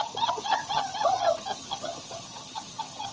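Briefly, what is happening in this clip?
Six-week-old German Shepherd–Labrador mix puppies whining.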